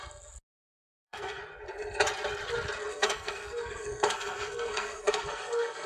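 Hand pump worked by an elephant's trunk: the handle knocks about once a second over water splashing from the spout. The sound cuts out completely for a moment about half a second in.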